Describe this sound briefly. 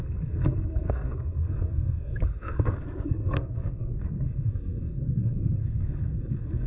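Underwater sound on a scuba dive.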